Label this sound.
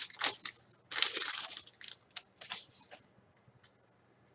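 card pack wrapper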